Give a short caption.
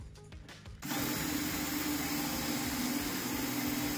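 Cordless drill boring through the sheet-steel wheelhouse panel to drill out spot welds.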